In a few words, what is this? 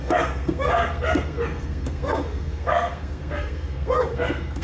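animal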